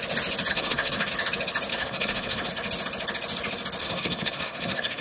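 A small engine or motor running steadily with a fast, even pulse of about ten beats a second.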